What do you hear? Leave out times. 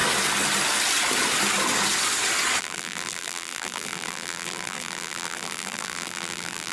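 Water running steadily from a tap into a partly filled bathtub.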